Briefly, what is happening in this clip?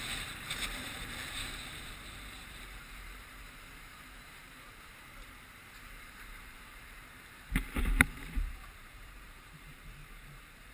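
Wind and road rush on a camera riding on a moving motorcycle. It dies away to a low hum as the bike slows to a stop.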